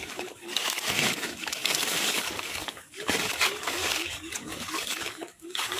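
Hands pushing aside wet fallen leaves on a forest floor, crinkling and rustling in short irregular bursts with a few sharp crackles.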